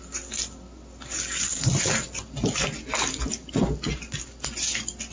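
Black rubber-gloved hands tossing and squeezing cubed radish in wet chili seasoning in a stainless steel bowl: quiet squishing and crunching in irregular bursts, starting about one and a half seconds in.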